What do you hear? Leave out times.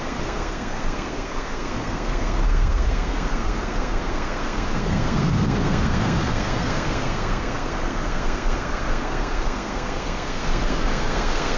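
Steady rushing of a creek's flowing water and small waterfalls.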